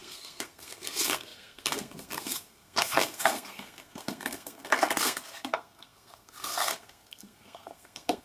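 Scissors cutting the tape on a polystyrene foam shipping case: a run of irregular sharp snips and scrapes of the blades against the tape and foam.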